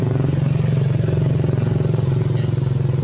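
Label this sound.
engine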